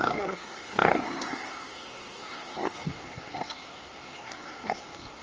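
Pig grunting: two loud grunts in the first second and a half, then a few shorter, softer grunts.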